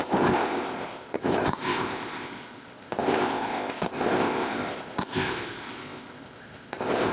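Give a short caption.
Celtic Fireworks Chemical Romance multi-shot firework cake firing volley after volley.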